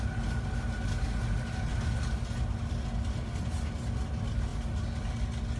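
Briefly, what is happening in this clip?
A train running at speed.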